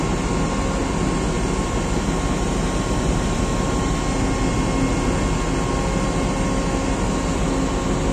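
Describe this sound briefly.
Steady, even machinery hum with a faint high whine, unchanging throughout.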